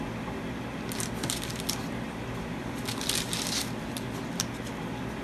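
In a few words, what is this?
crinkling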